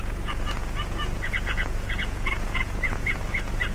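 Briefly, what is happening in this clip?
A flock of waterbirds calling, with many short calls overlapping all through, over a steady low hum from the old film soundtrack.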